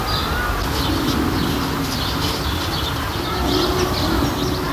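Garden birdsong: small birds chirping in short high calls throughout, with a dove cooing low in the background.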